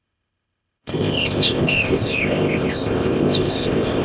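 Dead silence for about the first second, then forest ambience cuts in: many birds chirping in short rising and falling calls over a steady, high, thin insect buzz and a low background hiss.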